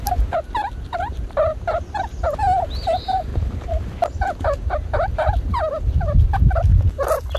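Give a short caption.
Red squirrel chattering.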